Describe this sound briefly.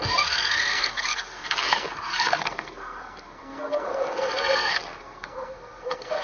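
Toy radio-controlled monster truck's electric motor whining.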